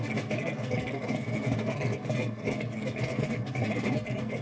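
A car engine running steadily at idle.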